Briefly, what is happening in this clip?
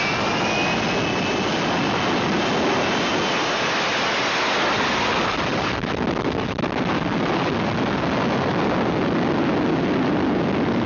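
Lockheed Martin F-35B's F135 jet engine and lift fan at high power, a loud steady roar with a rising whine, as the jet makes a short takeoff run along a ship's deck.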